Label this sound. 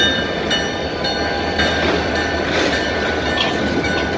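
diesel locomotive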